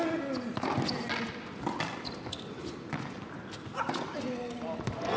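Tennis ball struck by rackets and bouncing on an indoor hard court, a sharp hit with a short echo every half-second to a second through a rally. Crowd applause breaks out near the end as the point is won.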